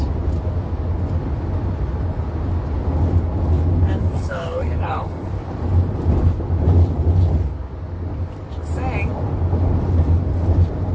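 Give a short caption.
Steady low road and engine rumble inside a moving car's cabin.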